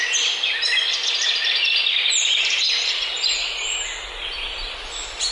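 Several small birds chirping and calling in quick, high arching notes over a faint steady outdoor hiss.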